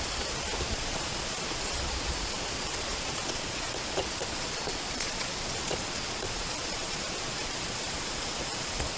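Steady hiss of quiet outdoor background, with a run of short sharp clicks and snaps about three and a half to six seconds in and two more near the end.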